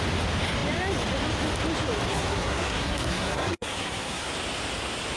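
Steady rushing outdoor background noise with a few faint, distant voices. It drops out sharply about three and a half seconds in, then carries on a little quieter.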